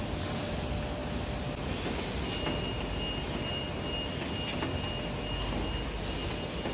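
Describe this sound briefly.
Steady din of industrial bakery production-line machinery, with conveyors and packaging machines running.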